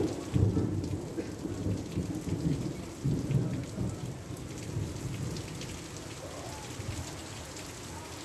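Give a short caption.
Heavy rain pouring steadily, with water running off a roof edge.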